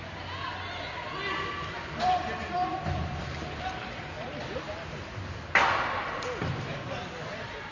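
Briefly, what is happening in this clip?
Ice hockey game in an indoor rink: voices and shouts from players and spectators throughout.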